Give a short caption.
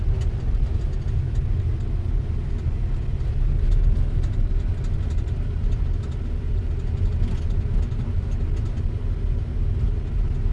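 Excavator's diesel engine running steadily, heard from inside the operator's cab while the machine travels on its tracks.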